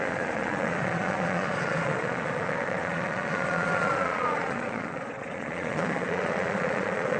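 Kubota B1600 compact tractor's diesel engine running steadily under load, driving its rotary tiller through the soil; the loudness dips briefly about four and a half seconds in.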